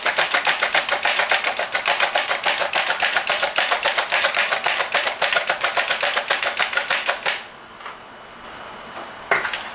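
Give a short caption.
Hand-operated stainless steel flour sifter being worked as it sifts flour.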